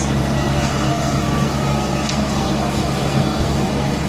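Diesel engine of a truck-mounted mobile crane running at a steady speed, a low even hum.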